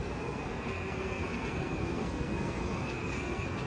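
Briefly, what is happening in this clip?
Train running with a steady rumble and a faint, thin high whine.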